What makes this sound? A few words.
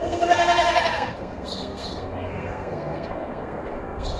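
birds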